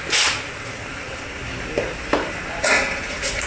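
A few light clicks and knocks, the loudest about two and a half seconds in, with soft rustling near the start over a low steady background: small handling noises.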